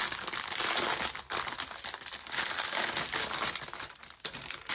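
Clear plastic packaging crinkling and rustling as a bundle of small plastic bags of diamond painting drills is handled and pulled from its outer packet, in a run of sharp crackles.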